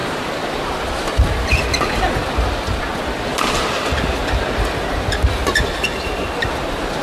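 Badminton rally: a shuttlecock struck back and forth by rackets, a sharp crack every second or two with the loudest about three and a half seconds in. Short squeaks of shoes on the court floor come between the hits, over a faint murmur from the crowd.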